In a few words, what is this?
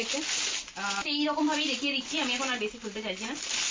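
plastic wrap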